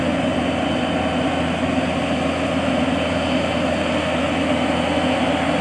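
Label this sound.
combine harvester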